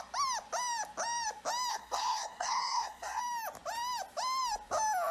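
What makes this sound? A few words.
puppy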